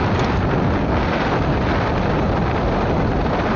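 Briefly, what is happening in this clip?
Steady wind buffeting and rushing over the microphone of a moving vehicle, loud and even, with the vehicle's road noise underneath.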